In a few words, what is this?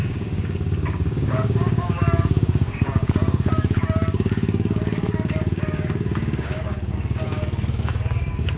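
motorcycle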